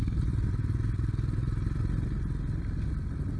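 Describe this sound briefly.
Royal Enfield Himalayan's single-cylinder engine running while the bike is ridden along a rough dirt trail, its note rising and falling with the throttle several times.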